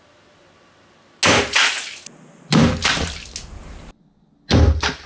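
Crossbow pistol shot bursting a water-filled balloon in front of a target: a sharp crack, then a second hit about a third of a second later, dying away. The shot is heard three times, each time cut off suddenly.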